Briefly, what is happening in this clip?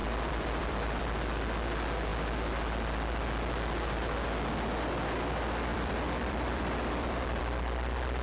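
Paramotor engine and propeller running steadily in flight, with wind rushing over the microphone.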